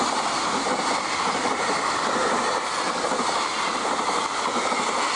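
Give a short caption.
JR Freight EF510 electric locomotive approaching and passing at speed.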